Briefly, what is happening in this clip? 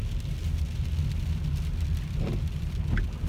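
Steady low rumble of a car's engine and tyres on a wet road, heard from inside the cabin as it rolls slowly through traffic.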